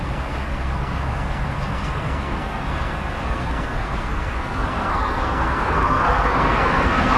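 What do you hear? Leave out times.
City street traffic: a car passes.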